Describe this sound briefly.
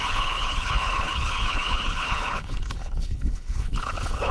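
Cordless Milwaukee drill turning an 8-inch K-Drill ice auger, its motor whining steadily as the auger bores through the ice.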